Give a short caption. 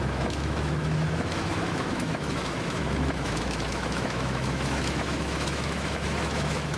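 Heavy rain drumming on a car's roof and windscreen, heard from inside the cabin as a dense patter of drops. Underneath.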